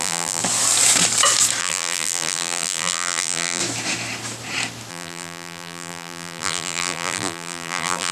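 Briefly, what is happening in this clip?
Paper pages of a picture book rustling and flipping as the book is opened and leafed through, with small clicks of the pages and cover being handled, in two bouts with a short quiet pause between.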